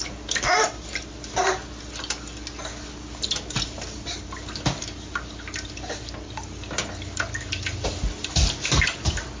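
Chicken broth poured from a can into sour cream in a nonstick pan, dribbling and splashing as it is stirred in. A few sharp knocks near the end, the spatula striking the pan.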